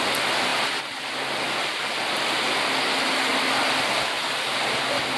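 Heavy rain falling steadily, an even hiss. A faint low hum sits underneath, dropping out about half a second in and coming back about halfway through.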